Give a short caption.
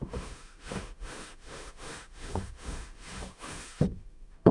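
Food preparation on a wooden board: continual irregular rubbing and scraping, with a few sharper knocks.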